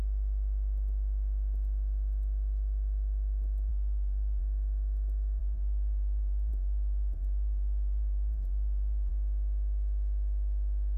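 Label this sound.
mains hum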